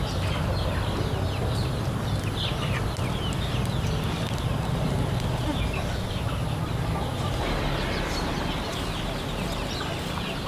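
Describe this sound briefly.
Chickens clucking faintly over a quiet outdoor background, with a few light clicks scattered through.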